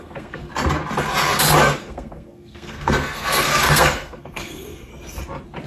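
Two bursts of rustling and scraping, about a second each and a second apart, as a gaming chair and its packaging are handled.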